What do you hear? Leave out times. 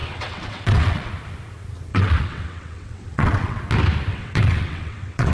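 A basketball bouncing on a hardwood gym floor, each bounce a sharp thud with an echo off the hall.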